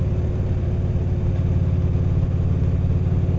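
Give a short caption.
Harley-Davidson V-twin motorcycle engine running at a steady cruise, its low note holding even with no revving or gear changes.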